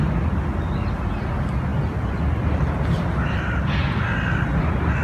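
A crow cawing a few times, mostly in the second half, over a steady low background rumble.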